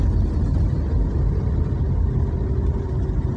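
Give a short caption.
Steady low rumble of a vehicle driving slowly through street traffic: engine and tyre noise.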